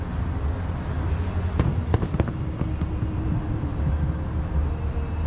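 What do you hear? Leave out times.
Aerial firework shells bursting at a distance.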